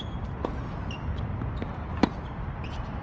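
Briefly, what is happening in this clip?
Tennis rally on an outdoor hard court.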